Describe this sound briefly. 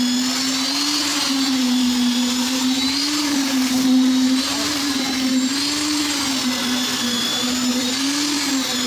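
Electric concrete needle vibrator running with a steady motor hum and whine.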